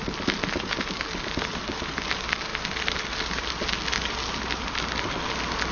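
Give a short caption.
Bicycle tyres rolling over a gritted asphalt path: a steady rushing noise full of small crackles from the grit, with wind rumbling on the microphone.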